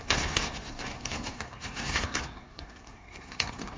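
Plastic biscuit wrapper crinkling and tearing as it is opened by hand: a run of sharp crackles for the first two and a half seconds or so, then only faint rustling.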